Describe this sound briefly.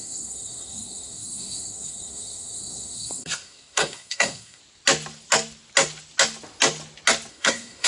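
A large knife blade chopping into bamboo: a quick run of about eight sharp strikes.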